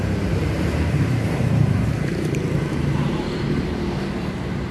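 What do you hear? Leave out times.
Road traffic.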